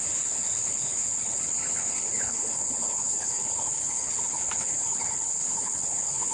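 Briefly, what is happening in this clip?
Steady, high-pitched chorus of forest insects, unbroken throughout, with a lower, rapidly pulsing trill beneath it and a few faint, short calls.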